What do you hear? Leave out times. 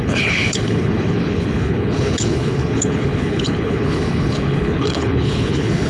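Gloved hand handling the wires inside a small in-ground electrical junction box.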